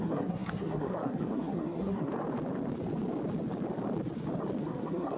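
Steady rushing wind noise on the microphone over the running noise of an approaching Taiwan Railways EMU700-series electric commuter train.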